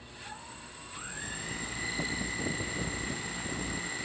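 Multirotor drone's electric motors and propellers spinning up: a whine that climbs in pitch for about a second and then holds steady, with a rushing of prop wash joining in.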